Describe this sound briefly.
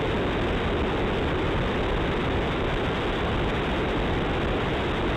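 Ford Focus driving at speed, heard through a dashcam microphone: a steady, loud mix of road, engine and wind noise, unchanging throughout.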